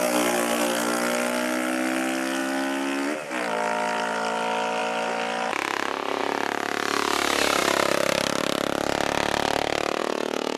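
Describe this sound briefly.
Racing motorcycle engines revving hard and passing, their pitch rising and falling through gear changes. The sound changes abruptly several times, where separate recordings are cut together.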